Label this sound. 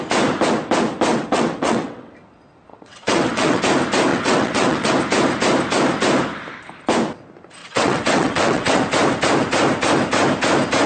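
machine gun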